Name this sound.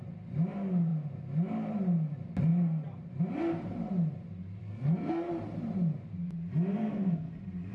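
car engine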